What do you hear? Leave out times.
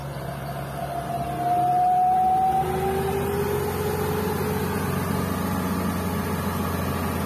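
Isuzu light dump truck's turbo-diesel engine working hard under a full load of soil as it pulls through mud.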